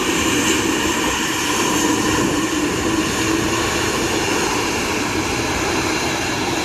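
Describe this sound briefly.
Airbus A220 airliner taxiing on its geared turbofan engines at low thrust: a steady jet whine over a hum.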